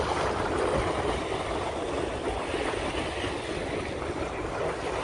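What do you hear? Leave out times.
Small waves washing and breaking over shoreline rocks, a steady rush of surf, with wind buffeting the microphone.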